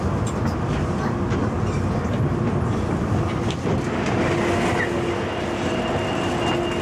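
Inside an MTR A-Train standing at the platform: the carriage's steady rumble, then about four seconds in a clunk as the passenger doors slide open, with a rush of noise and a steady tone lasting about three seconds.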